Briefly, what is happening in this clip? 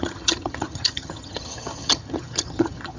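Close-miked chewing and wet mouth sounds of people eating pork and rice with their hands, made up of many short sharp smacks and crunches.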